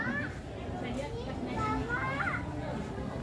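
Busy indoor market hubbub: high-pitched children's voices calling out a few times over a background murmur of chatter.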